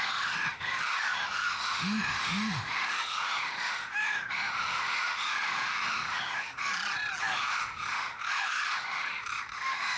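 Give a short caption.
A large flock of demoiselle cranes calling in flight: a continuous chorus of many overlapping calls, none standing out from the rest.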